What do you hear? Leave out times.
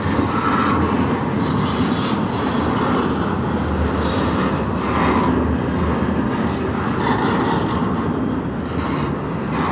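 Double-stack intermodal container cars of a freight train rolling past: a steady rumble of steel wheels on rail with scattered irregular clanks and clicks.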